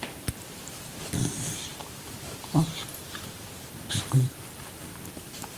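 Small terrier waking and stretching in its bed, giving a few short, low grunts, the loudest about four seconds in.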